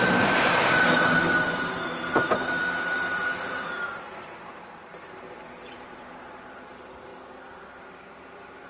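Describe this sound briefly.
Ashok Leyland diesel bus driving past.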